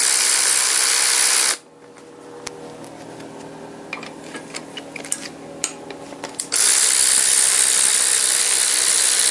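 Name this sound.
power ratchet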